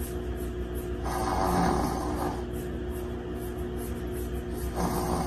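Small Yorkshire terrier breathing noisily while held and petted, in two faint breathy spells about a second in and again near the end.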